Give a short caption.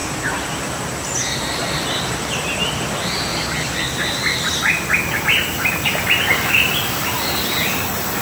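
Birds calling and chirping over a steady outdoor hiss.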